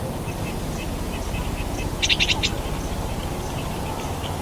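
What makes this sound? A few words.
woodpecker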